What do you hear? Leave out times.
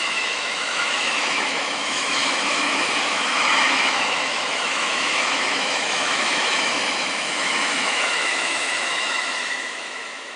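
JR East E653 series electric multiple unit passing at speed.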